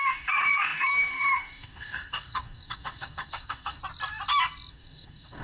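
Rooster crowing once, a three-part cock-a-doodle-doo, followed by a run of short clucking calls and one more call. A steady rushing noise starts near the end.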